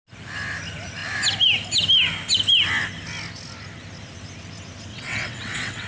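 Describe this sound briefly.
Birds calling outdoors: short repeated calls, with bursts of sharper, higher chirps. The sound drops out abruptly several times at edits.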